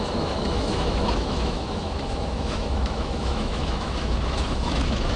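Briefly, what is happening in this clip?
Tram heard from inside the car, running along street track: a steady rolling rumble with wheel and rail noise and a few short clicks.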